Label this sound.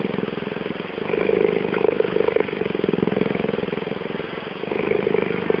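cheetah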